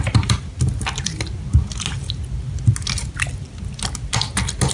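Thick clear slime being pressed and squeezed by hand against a flat surface, making irregular sticky clicks and pops that come faster near the end.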